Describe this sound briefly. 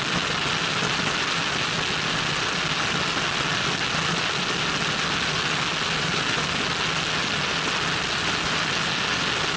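Cessna 172N in flight, heard from outside the cabin: a steady rush of airflow over the microphone with the four-cylinder Lycoming engine and propeller droning underneath.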